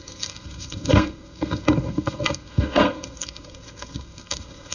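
A handful of separate knocks and clicks from handling the metal body of an air impact wrench on a wooden workbench. The sharpest come about a second in and about three seconds in.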